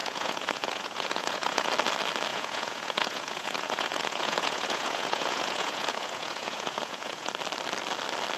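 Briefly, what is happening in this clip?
Steady rain falling, a dense even patter of raindrops that keeps up without a break.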